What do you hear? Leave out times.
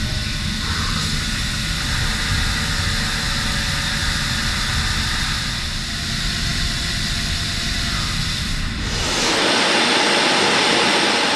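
Zuse Hüller Hille NBH horizontal machining centre running.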